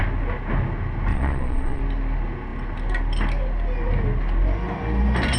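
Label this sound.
hand tools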